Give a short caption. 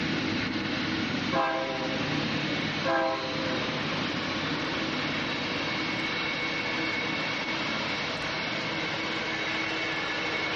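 GE AC4400CW diesel-electric locomotive, with its 16-cylinder GE 7FDL engine, running under power as it leads a coal train past, with a steady loud drone of engine and rolling cars. Three short horn blasts sound.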